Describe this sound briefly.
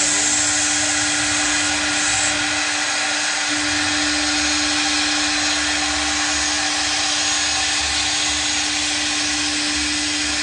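CNC router spindle running at a steady high whine while the bit routes through a sheet as the gantry moves, with continuous cutting noise.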